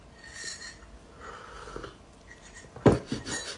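Teaspoon stirring and clinking in a ceramic mug, faint, with one sharp knock about three seconds in.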